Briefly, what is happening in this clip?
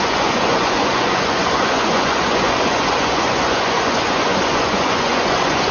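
Shallow creek water flowing over a rocky bed: a steady, even rush and ripple that does not change.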